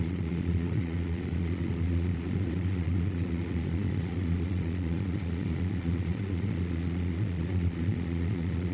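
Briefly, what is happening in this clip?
Steady cabin noise inside a Boeing 787-8 on descent: a low rumble of airflow and the Rolls-Royce Trent 1000 engines, with a faint steady whine above it.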